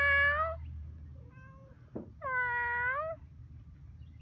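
Domestic cat meowing twice: a short meow right at the start, then a longer one about two seconds later that dips in pitch and rises again at its end.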